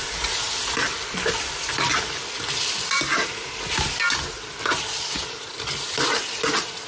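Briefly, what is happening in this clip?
A metal spoon stirring sliced onions, tomatoes and green chillies frying in oil in a metal pot: a steady sizzle broken by irregular clinks and scrapes of the spoon against the pot.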